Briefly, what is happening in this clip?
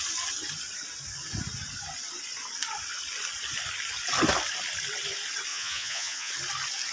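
Steady rush of moving, splashing water in a swimming pool.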